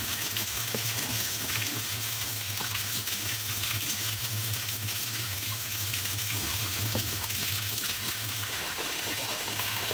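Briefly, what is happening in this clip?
Top-loading washing machine filling: water streams pouring from the fill inlet into the drum and splashing steadily, with a low hum underneath.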